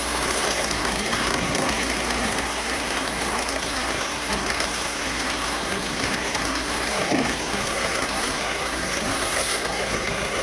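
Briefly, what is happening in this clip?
Case 580E backhoe loader's engine running steadily.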